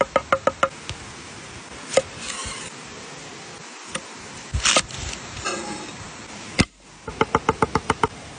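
Steel cleaver chopping herbs and garlic on a wooden cutting board. A quick run of about ten knocks comes at the start, a couple of single strikes follow in the middle, and another quick run of chops comes about seven and a half seconds in. A stream's steady rush is heard near the end.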